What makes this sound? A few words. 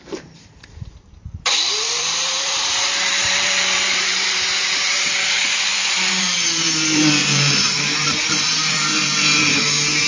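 angle grinder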